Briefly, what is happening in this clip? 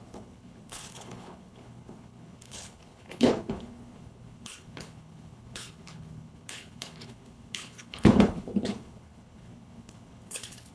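Small pieces of art glass being cut and shaped with hand tools: irregular sharp clicks and short scratchy snips.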